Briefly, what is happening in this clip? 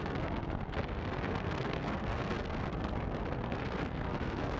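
Steady rush of wind on the onboard camera's microphone mixed with the RC model aeroplane's motor running at cruise, without a break.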